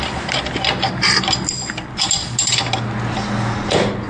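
Irregular metallic clicks and clinks from handling a pneumatic impact wrench with its socket and air hose, and a loud sudden burst right at the end.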